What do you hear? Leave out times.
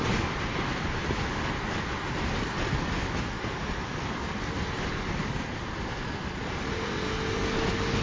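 Wind rushing over the microphone of a moving Vespa scooter, over the scooter's engine and tyre noise.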